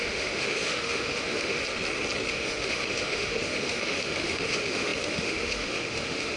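Longboard wheels rolling on smooth asphalt: a steady rolling noise with scattered small ticks.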